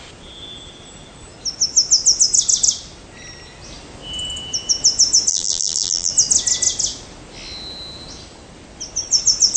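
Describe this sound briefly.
Songbirds singing.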